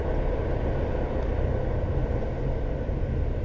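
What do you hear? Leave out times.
A car driving along: steady low rumble of tyre and engine noise, with a few faint ticks.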